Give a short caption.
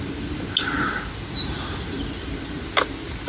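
Spot welder firing through handheld copper electrode pens, tacking nickel strip onto lithium-ion cell tabs: a few sharp snaps.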